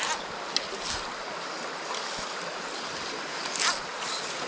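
A small rocky stream running steadily over stones, with a few brief swishes over the top, the loudest about three and a half seconds in.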